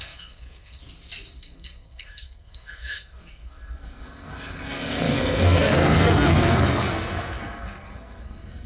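Water splashing and dripping with a sharp knock about three seconds in, then a vehicle drives past on a dirt road, its rumble swelling to the loudest point a little past halfway and fading away.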